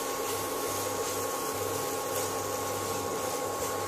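Induction cooktop running with a steady electrical hum and the hiss of its cooling fan.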